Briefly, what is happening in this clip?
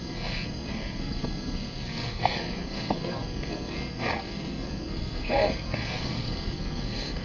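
Baby nursing at the breast.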